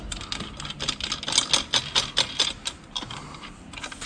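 Quick, irregular small metallic clicks and taps, several a second, as screws are fitted and tightened on a manual chain hoist's hand chain cover.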